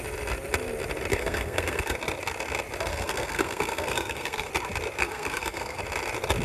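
Scooter wheels rolling over pavement: a steady rumble with frequent small clicks and knocks, muffled through a pocket, with fabric rubbing on the phone's microphone.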